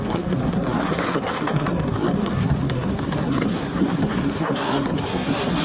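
Gusty wind buffeting the microphone over the steady drone of an ATR 72-600 turboprop on final approach, with a brief high whine near the end as it nears.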